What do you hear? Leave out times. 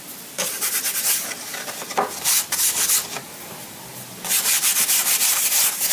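Fingers rubbing briskly back and forth over a paper card to brush loose gilding flakes off it, in quick strokes.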